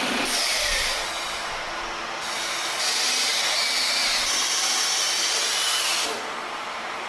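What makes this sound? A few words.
power tool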